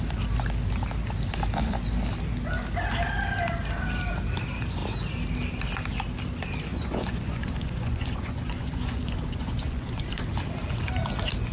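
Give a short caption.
Cats chewing and tearing at a raw chicken carcass, with scattered crunching clicks, over a low rumble.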